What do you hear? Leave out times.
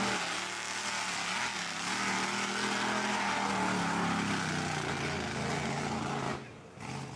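Mud-bogging 4x4's engine revving hard at high rpm as it churns through deep mud, with mud spraying off the tyres.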